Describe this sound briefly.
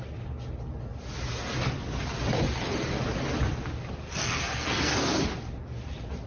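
Cardboard shipping box and sofa pieces being shifted by hand.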